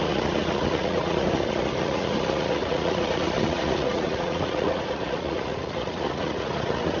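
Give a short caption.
Small motorbike engines running at a steady cruising speed, with road and wind noise, heard from a moving motorbike.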